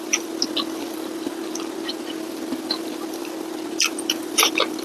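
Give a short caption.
A person chewing a mouthful of rice and fish eaten by hand: irregular short, wet clicks of the mouth.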